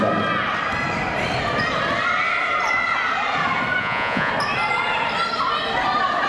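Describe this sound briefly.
Girls' high school basketball game in play in a school gym: the ball bouncing on the hardwood court, players' shoes and calls, and spectators' voices, all echoing in the hall.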